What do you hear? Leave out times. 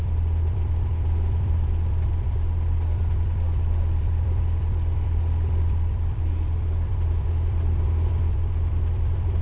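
Cessna 172's piston engine running steadily at low power, a constant deep drone heard inside the cabin, while the aircraft sits on the ground for its pre-takeoff checks.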